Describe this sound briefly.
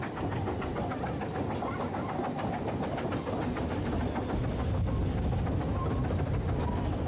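Narrow-gauge steam train on the move, heard from the carriage.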